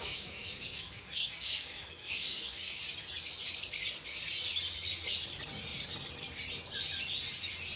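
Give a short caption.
Lovebirds chattering.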